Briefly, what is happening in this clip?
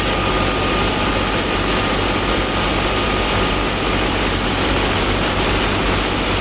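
Miniature model wheat thresher running steadily: a small motor and its belt-driven drum and fan whirring without a break, with a constant high tone over a low hum.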